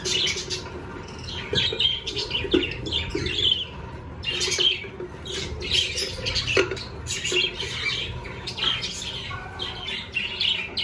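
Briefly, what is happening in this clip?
A flock of budgerigars chattering together, a constant dense twitter of overlapping short chirps.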